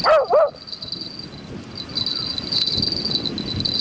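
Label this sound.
dog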